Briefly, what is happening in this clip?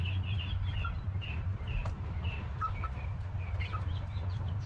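Backyard hens and half-grown chicks clucking softly while they feed, with wild birds chirping and trilling in the background over a steady low hum.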